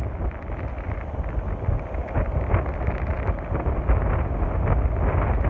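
Small surf breaking and washing up a flat sandy beach, with wind buffeting the microphone in a low rumble. The sound grows a little louder in the second half.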